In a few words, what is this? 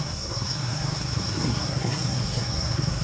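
insects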